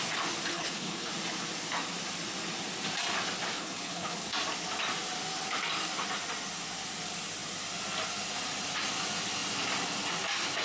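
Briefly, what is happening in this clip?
Hitachi EX120 hydraulic excavator's diesel engine running steadily under working load.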